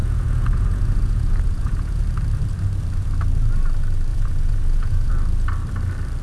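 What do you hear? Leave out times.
Delivery truck's engine and road noise heard inside the cab while driving.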